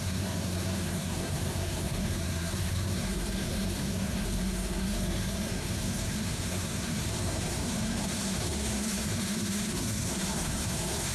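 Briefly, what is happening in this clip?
A steady low mechanical hum like an idling engine, with an even hiss above it and no distinct knocks or changes.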